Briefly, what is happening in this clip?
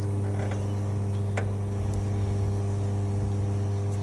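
GE Profile top-load washing machine running with a load of towels.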